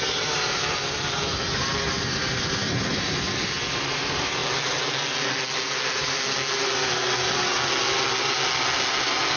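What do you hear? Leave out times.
Engines of several winged 270-class micro sprint cars racing, revving and rising and falling in pitch as the cars pass.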